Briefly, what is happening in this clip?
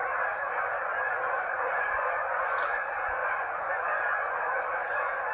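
A large flock of geese honking continuously in flight, many calls overlapping into one dense clamour as they leave the marsh.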